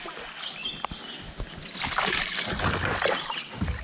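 Water splashing beside a kayak, loudest about two to three and a half seconds in, as a hooked smallmouth bass is brought in at the surface.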